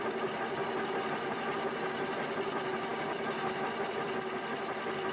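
Milling machine running steadily while its face mill cuts the warped cast-iron mounting flanges of a John Deere 8000 series exhaust manifold flat, with a fast, even ticking from the cutter over a steady hum.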